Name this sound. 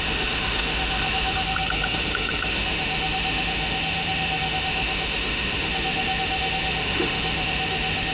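hard drive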